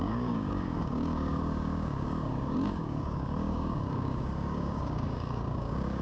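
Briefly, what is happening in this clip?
Dirt bike engine under way, revving up and down again and again as the rider shifts and throttles, close to the microphone.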